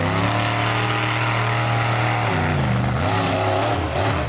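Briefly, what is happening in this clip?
Monster truck engine revving hard.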